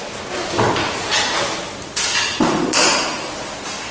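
Small handling noises from pupils working at their desks: scattered rustles and a few light knocks, the sharpest a click about three seconds in.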